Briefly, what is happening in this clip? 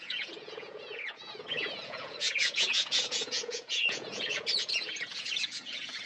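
Budgerigars chirping and chattering, many quick warbling and scratchy calls overlapping without pause.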